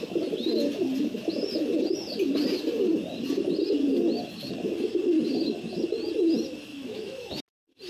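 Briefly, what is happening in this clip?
Pigeons cooing continuously, a dense low pulsing coo.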